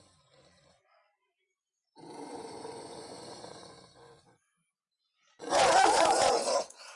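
Rottweiler growling: a fading growl, then a long, steady low growl about two seconds in. Near the end comes a sudden, much louder, harsh burst of growling lasting about a second.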